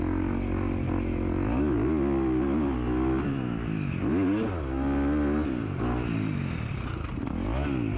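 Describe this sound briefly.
Dirt bike engine being ridden, its pitch rising and falling again and again as the throttle is opened and closed.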